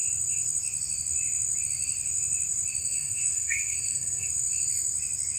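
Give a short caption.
Steady high-pitched chorus of insects droning without a break, with a few short chirps scattered through it.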